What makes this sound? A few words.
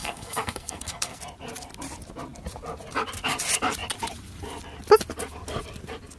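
dog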